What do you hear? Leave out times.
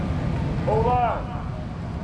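Coaches and players calling and shouting across a practice field.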